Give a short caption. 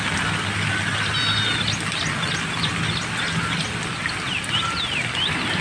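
Rural outdoor ambience: birds chirping in short high calls over a steady low hum and a soft even hiss.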